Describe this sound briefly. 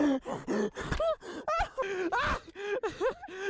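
A man gasping and grunting in quick, short pitched breaths, out of breath from exertion while wrestling.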